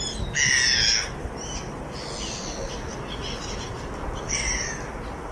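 Gulls calling: a string of about five short, harsh calls, the loudest about a second in and another near five seconds, over a steady low rumble.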